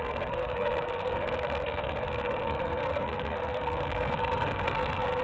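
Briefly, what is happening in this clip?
Motorcycle engine running steadily, picked up by a microphone mounted on the bike.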